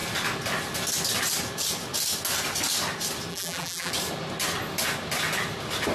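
Hand spice grinder twisted in quick turns, a run of short gritty crunches lasting a few seconds, then a single light knock near the end.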